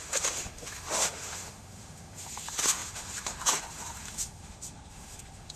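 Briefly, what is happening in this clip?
Shallow pond water sloshing and splashing as a bamboo-framed hand net is pushed and dipped through it. There are several short splashes.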